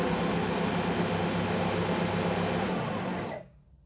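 Ryobi 40V brushless cordless snow thrower (RY40862VNM) running at high speed, steady and loud, its bent shaft making it far noisier than it should be. It shuts off shortly before the end.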